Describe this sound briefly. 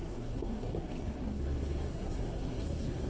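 Aquarium air stone bubbling over a steady low hum from the tank's air pump and filter.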